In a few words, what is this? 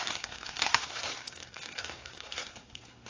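rustling packaging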